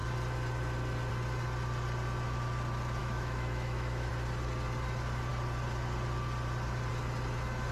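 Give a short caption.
Universal U650 tractor's four-cylinder diesel engine running steadily under load while pulling a corn planter, heard from inside the cab as a loud, even drone.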